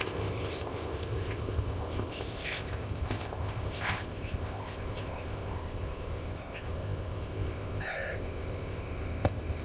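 Baby macaque giving a short call that falls in pitch about eight seconds in, with a thin high squeak shortly before. A single sharp click comes near the end.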